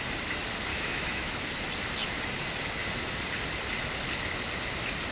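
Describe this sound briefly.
Insects droning steadily at a high pitch over a faint background hiss.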